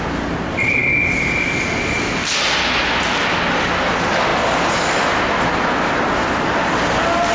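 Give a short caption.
Ice-rink game noise: a steady din of crowd and arena sound.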